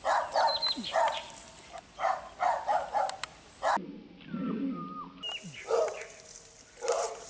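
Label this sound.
bird and dog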